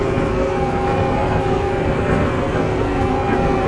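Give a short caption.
Running noise heard inside a Yui Rail 1000-series straddle-type monorail car.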